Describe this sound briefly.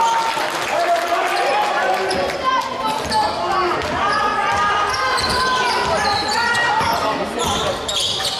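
Basketball game in a sports hall: a ball bouncing on the wooden court under voices calling and shouting.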